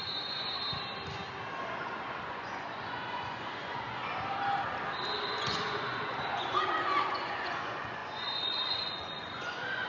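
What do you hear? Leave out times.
Volleyball rally in a large, echoing hall: a few sharp smacks of the ball being hit over a steady din of players' and spectators' voices from many courts, with several brief high-pitched squeaking tones.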